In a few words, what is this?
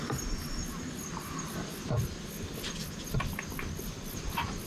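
insect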